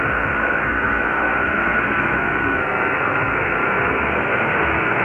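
Shortwave static and hiss from an Icom IC-R8600 receiver tuned to a weak AM broadcast on 15140 kHz, the programme buried in the noise. A steady high whistle rides on the hiss and drops slightly in pitch about two and a half seconds in.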